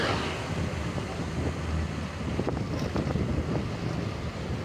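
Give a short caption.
Wind noise on the microphone while cycling along a road: a steady, low rushing noise with no pause.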